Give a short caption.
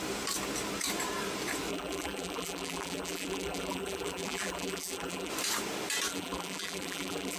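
A spatula clinking and scraping against a large stainless steel pot, stirring crabs and shrimp in coconut milk: scattered, irregular clicks and taps over a faint steady hum.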